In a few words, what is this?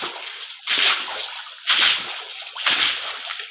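water splash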